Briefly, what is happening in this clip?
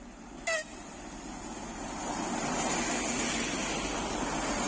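TEP70 diesel locomotive arriving with a passenger train and passing close by.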